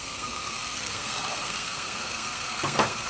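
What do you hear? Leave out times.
Cognac sizzling and hissing in a small hot cast iron pot of ketchup and tomato paste.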